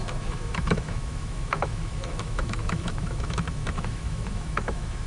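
Computer keyboard typing: scattered, irregular keystrokes over a low steady hum.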